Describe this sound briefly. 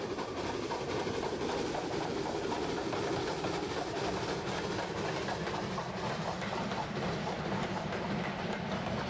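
LNER K4 No. 61994 'Great Marquess', a three-cylinder steam locomotive, working a goods train as it approaches and passes, its running growing steadily louder.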